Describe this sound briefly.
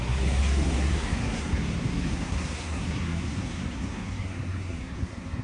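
Street traffic: engines running steadily and vehicles passing.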